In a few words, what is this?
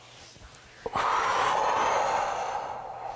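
breathing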